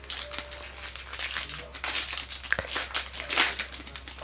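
Wrapper of a Topps Chrome basketball card pack crinkling as it is opened by hand, in a run of crackly rustles, loudest about one and a half and three and a half seconds in.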